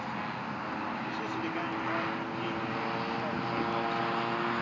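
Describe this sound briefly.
Engine and propeller of a small fixed-wing UAV flying overhead, a steady buzzing note made of several pitches together.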